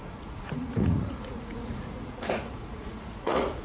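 Handling noise: three separate knocks and thumps as the phone is picked up and moved away from a plate. The first is a low thump about a second in, and the sharpest and loudest comes near the end.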